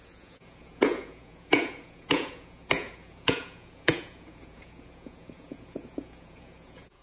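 Palm slapping the bottom of an upside-down plastic barbecue sauce bottle, six sharp smacks about every half second, to shake the sauce out. A few much lighter taps follow.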